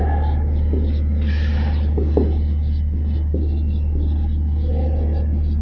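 Dry-erase marker writing on a whiteboard: short scratchy, squeaky pen strokes with a few light taps. A steady low hum runs underneath.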